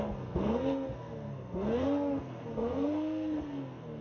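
2022 BMW M340i's turbocharged 3.0-litre inline-six free-revved through its exhaust while parked: four throttle blips, each a rising then falling engine note, the last held a little longer.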